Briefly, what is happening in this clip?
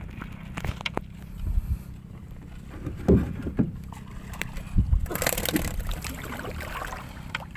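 Water sloshing and splashing around small outrigger boats, with scattered knocks of wood and bamboo and a few louder thumps.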